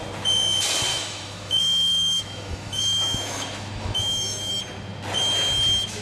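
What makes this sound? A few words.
buzzer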